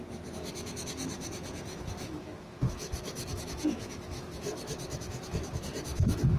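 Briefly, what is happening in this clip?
Coloured pencil shading on paper.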